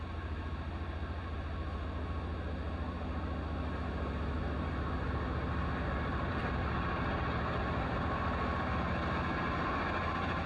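Class 66 diesel locomotive approaching at the head of a container freight train, its engine drone and a steady high whine growing steadily louder.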